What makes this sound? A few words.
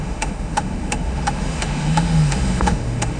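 turn signal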